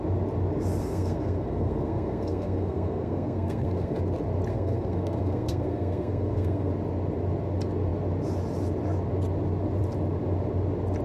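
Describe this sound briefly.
Close-miked eating: noodles with chopped tomato and onion being chewed and slurped, with scattered light clicks of chopsticks against the metal plate, over a steady low hum.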